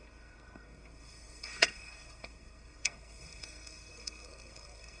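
Sausages being laid on the wire grate of a portable charcoal grill: a sharp click about two seconds in and a lighter one a second later, over faint sizzling.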